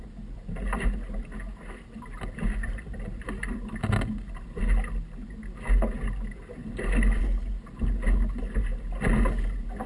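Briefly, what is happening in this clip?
Small waves slapping and knocking irregularly against the hull of a small motorboat riding in a light chop, with wind rumbling on the microphone.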